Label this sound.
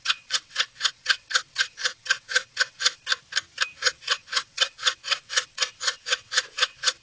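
clock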